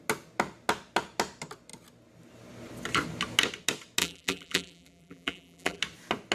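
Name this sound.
hammer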